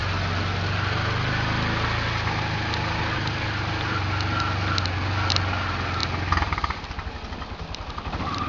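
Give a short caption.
An engine running steadily, with its pitch shifting a few times and a few sharp clicks over it.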